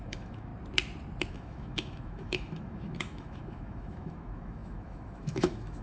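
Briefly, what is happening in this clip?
Clear plastic parts of an Arley Z10 Ultra wearable breast pump's collection cup being handled and fitted together: scattered light clicks and taps.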